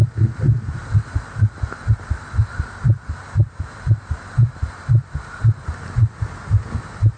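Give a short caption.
Fast human heartbeat heard close up at the chest.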